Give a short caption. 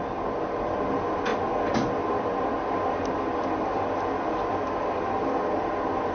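Steady hum of a 185 series electric train's on-board equipment, heard inside the driver's cab while the train stands at a station, with a held steady tone.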